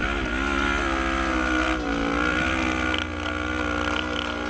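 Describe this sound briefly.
Sport quad (ATV) engine under throttle while riding.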